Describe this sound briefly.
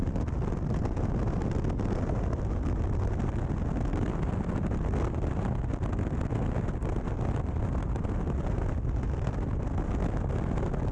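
Steady wind rush buffeting a GoPro microphone on a moving Harley-Davidson Ultra Limited motorcycle, mixed with the bike's V-twin engine and road noise at cruising speed.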